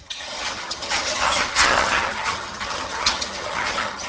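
Roll of hexagonal wire mesh being handled and cut with snips: a steady rustling and scraping of wire, with a few light clicks.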